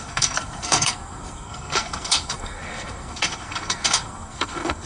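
Scattered light clicks and knocks, about eight in all, as an ash vacuum is handled and looked over.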